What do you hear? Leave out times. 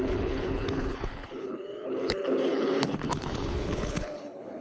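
Heng Long 1/16 scale RC M1A2 Abrams tank running: a steady engine hum, which is the simulated gas-turbine sound from its built-in sound unit, with a loud low rumble in two stretches as it drives on its zinc gearbox and tracks. Sharp clicks and a few short rising whines come in between.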